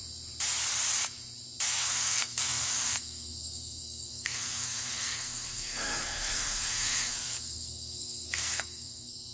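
Aerosol spray can of paint hissing in about six short bursts, some under a second and some over a second long, with short pauses between them.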